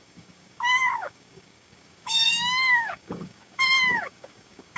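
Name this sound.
kitten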